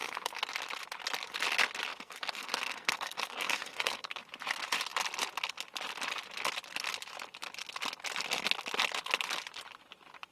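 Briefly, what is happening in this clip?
Plastic wrapper of an instant noodle packet crinkling as it is torn open by hand and the dried noodle block is pulled out.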